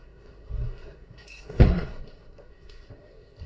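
A refrigerator door shut with a single loud thump about one and a half seconds in, after a softer knock about half a second in, followed by a few faint kitchen knocks.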